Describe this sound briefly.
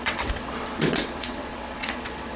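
Eject mechanism of a slim Compaq 5.25-inch floppy drive being worked by hand: about half a dozen sharp, irregular metal clicks and clacks. The mechanism is gummed up and freshly greased, and it is being worked loose so that the disc ejects on its own.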